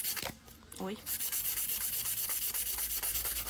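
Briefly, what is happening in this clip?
Hand nail file rubbing back and forth across the free edge of a hardened acrygel nail extension.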